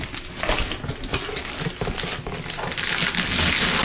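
Gift-wrapping paper rustling and crinkling as a wrapped box is handled, turning to louder tearing of the paper near the end.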